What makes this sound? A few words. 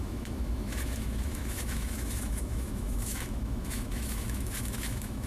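campfire embers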